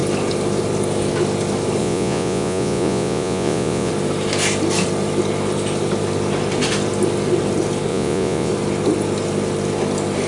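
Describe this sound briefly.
Aquarium filter pump running with a steady hum and a wash of moving water.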